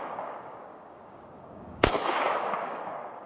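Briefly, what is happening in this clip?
Glock 48 9mm pistol firing Winchester white box ammunition.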